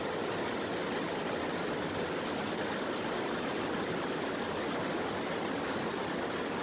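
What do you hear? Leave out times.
Rushing water of a rocky stream running over boulders and a small waterfall spilling into a pool, as a steady, even rushing noise.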